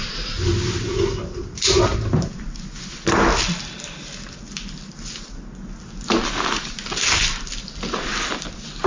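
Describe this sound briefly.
Craft materials being handled.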